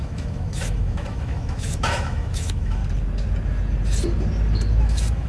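Handheld vegetable peeler shaving ribbons off a cucumber: several short scraping strokes, about one a second, over a steady low background rumble.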